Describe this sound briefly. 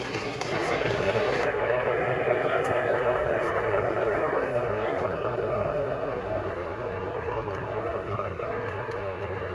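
O-gauge three-rail model trains running, with wheels clattering over the track joints and sound-system running effects.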